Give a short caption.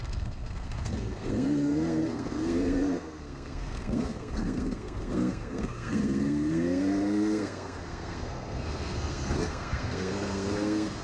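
Yamaha YZ250X two-stroke dirt bike engine revving hard while it rides a rough motocross track, its pitch climbing and dropping again and again as the throttle is worked and the gears are shifted.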